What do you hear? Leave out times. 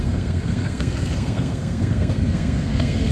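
Double-stack intermodal well cars rolling past: a steady rumble of steel wheels on the rails, with a few faint clicks.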